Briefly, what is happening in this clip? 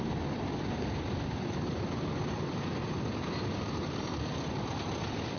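Steady city street noise of vehicle traffic, heard while walking along a busy pavement.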